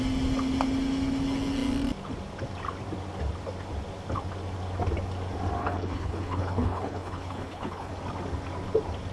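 Small fishing boat on a lake: a steady motor hum that cuts off abruptly about one and a half seconds in. A quieter low hum follows, with faint scattered ticks.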